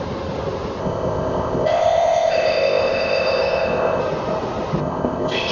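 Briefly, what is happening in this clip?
Kawasaki C751B metro train running, with a steady rail rumble heard from inside the carriage.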